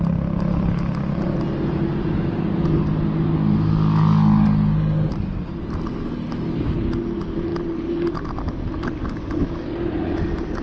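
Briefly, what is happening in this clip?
A motor vehicle's engine humming close by over a steady rush of wind and road noise.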